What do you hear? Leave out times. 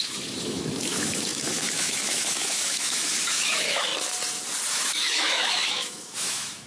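Cooking sounds: liquid being stirred and poured.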